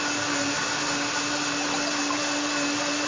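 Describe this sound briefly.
Electric countertop blender running on a liquid smoothie mix: a short burst that winds down.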